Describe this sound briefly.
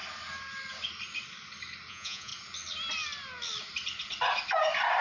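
Domestic cat meowing several times.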